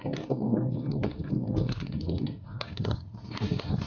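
Footsteps through wet grass, a quick irregular run of soft knocks and swishes, over a low rumble of wind and handling on a phone microphone.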